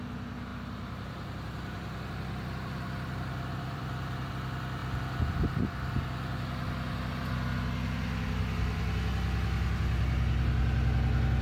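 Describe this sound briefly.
The 6.7L Cummins turbo-diesel inline-six of a 2012 Ram 5500 idling steadily.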